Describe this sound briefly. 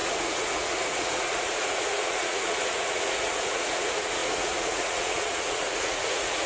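Qube ZG500 five-chute optical color sorter running: a loud, steady, dense hiss that does not change.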